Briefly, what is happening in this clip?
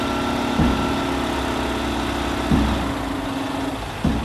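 2011 Scania P360 tipper truck running, with a steady hydraulic whine as the dump body is raised.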